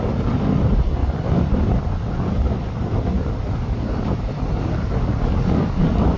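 Strong wind buffeting the microphone: a loud, gusty low rumble that swells and eases every second or so.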